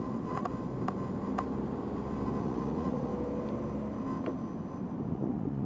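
A mallet or hammer striking with a ringing, metallic knock about twice a second, stopping about one and a half seconds in, over the steady rumble of street traffic.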